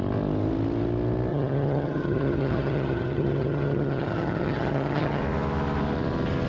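Two small single-cylinder four-stroke pit bike engines, an SSR 125 with an aftermarket FMF exhaust and an SSR 110, at full throttle in a side-by-side race. Engine pitch climbs, drops briefly at a gear change about two seconds in, then climbs again, with wind buffeting on the microphone underneath.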